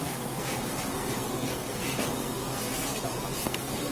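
Felt-tip marker scratching on paper in a series of short, irregular strokes as small capital letters are written.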